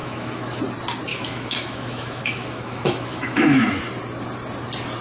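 A plastic water bottle clicking and crackling as a man drinks from it. A knock about three seconds in, as it is set down on the table, is followed by a short louder mouth sound. A steady low hum runs underneath.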